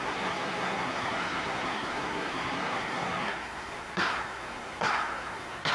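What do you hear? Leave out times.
Steady road and engine noise of a slow-moving vehicle.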